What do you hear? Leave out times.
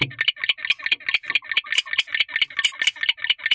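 Male barn owl giving its courtship call.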